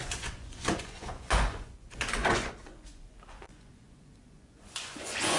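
Plastic knocks, clicks and scraping as a Dyson V11 filter unit is fitted back onto the cyclone, the sharpest knock about a second in. Near the end a steady rushing noise comes in and holds.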